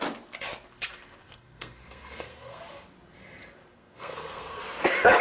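A person breathing hard into a plastic bag held over the nose and mouth, in noisy, wheezy breaths. Laughter breaks out near the end.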